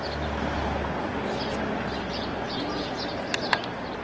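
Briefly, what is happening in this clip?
Small birds chirping in short repeated calls over a steady background hum.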